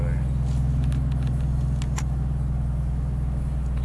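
Steady low engine and road rumble inside the cabin of a moving truck.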